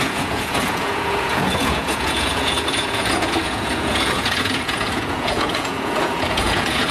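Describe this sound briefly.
Peterbilt garbage truck with a McNeilus ZR automated side-loader body running, with its engine and equipment working and air-brake hiss.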